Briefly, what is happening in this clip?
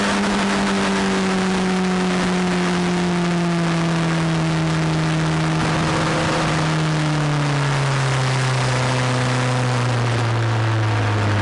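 Suzuki GSX-R motorcycle's inline-four engine running on the road under heavy wind rush on the microphone.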